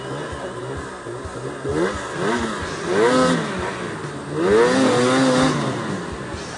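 Snowmobile engine revved in repeated short bursts, its pitch rising and falling with each blip, the loudest and longest about three and five seconds in; the sled is stuck in deep powder and being rocked to free it.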